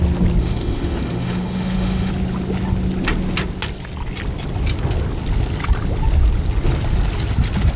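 Lake water trickling and sloshing as a wet dog climbs out over a stone wall. A steady low boat-motor hum runs underneath and stops about three seconds in, and a few sharp clicks come just before it stops.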